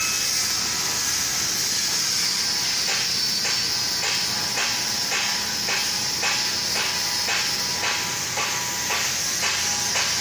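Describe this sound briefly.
Electric arc welding on a thick steel beam.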